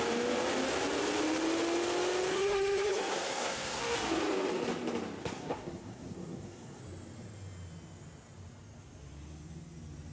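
Supercharged LS9 V8 of a C6 Corvette ZR1 at full throttle in a dyno pull, its pitch rising steadily for about four seconds. Near five seconds in the throttle closes with a couple of sharp cracks. The engine and dyno rollers then wind down, fading much quieter.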